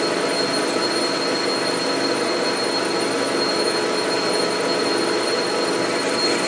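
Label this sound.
lathe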